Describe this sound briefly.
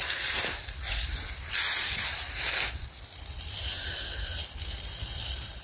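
Dry tall grass rustling and swishing as electric sheep netting is dragged through it and laid out on the ground.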